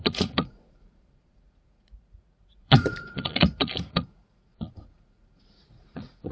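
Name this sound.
air rifle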